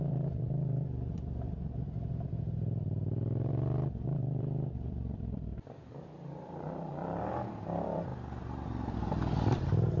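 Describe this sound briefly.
Yamaha XSR700's 689 cc liquid-cooled parallel-twin with a 270° crankshaft, heard from the rider's seat while riding.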